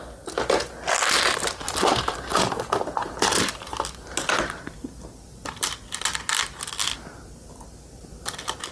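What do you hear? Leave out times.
Small plastic safety eyes being picked out of a clear plastic storage box: irregular rustling, clicking and rattling.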